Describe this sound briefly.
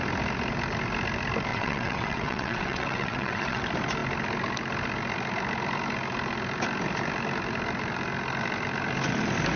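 Honda 8 hp four-stroke outboard motor idling steadily while it warms up after a couple of months unused.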